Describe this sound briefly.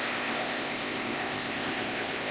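Chiun Fong CBL-1150H automatic hydraulic back-knife wood turning lathe running and turning solid wood: a loud, steady machine noise with a humming drone, broken by a few sharp knocks.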